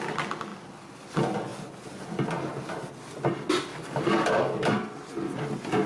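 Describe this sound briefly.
Wet microfiber cloth rubbed over a metal wire-mesh fan guard.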